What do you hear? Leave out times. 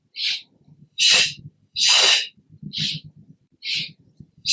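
Forceful, audible yoga breathing.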